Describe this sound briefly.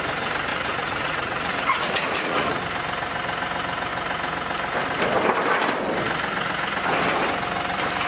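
John Deere utility tractor's diesel engine running steadily.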